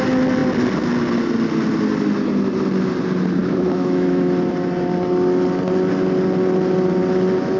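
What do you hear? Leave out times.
Suzuki GSX-R1000 inline-four engine running on the move, over a steady rush of wind noise.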